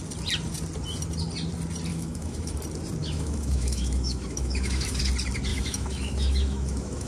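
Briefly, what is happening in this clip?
Small backyard birds at a seed feeder: scattered short chirps, wing flutters and light pattering.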